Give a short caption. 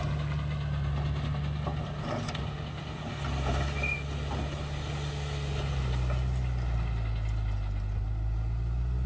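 Heavy diesel engine of earthmoving machinery running steadily.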